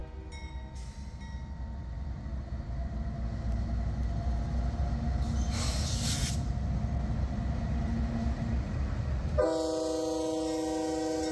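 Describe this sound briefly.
Norfolk Southern diesel freight locomotives passing close by, engines running with a steady low rumble, while the lead unit's multi-note air horn sounds for a grade crossing.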